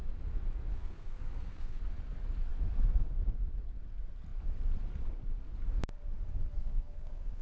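Wind buffeting the camera microphone: a loud, gusty low rumble. About five and a half seconds in, a single sharp click with a momentary dropout breaks it.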